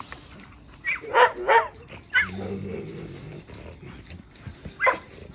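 Wolfdogs yipping and barking in short clusters during a playful greeting between adults and pups. There are quick yips about a second in and again near the end, with a short rising squeak in between.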